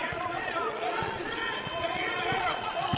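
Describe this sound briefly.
Live basketball game sound in a gym: a ball dribbling and bouncing on the hardwood, many short high squeals from sneakers on the court, and players and spectators shouting.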